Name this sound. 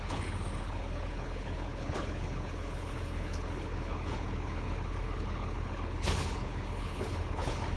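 garbage truck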